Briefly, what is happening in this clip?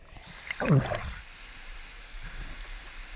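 River water heard through an underwater camera.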